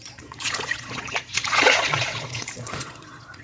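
Shallow water splashing and trickling as hands work among crowded fish in a netted pool, with a louder splash about one and a half seconds in.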